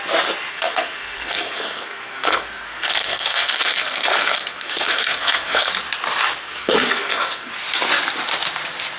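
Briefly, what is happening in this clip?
Unboxing handling noise: paper manuals, a plastic wrapping bag and foam packing inserts rustling and crinkling inside a cardboard box, with scattered sharp clicks and knocks.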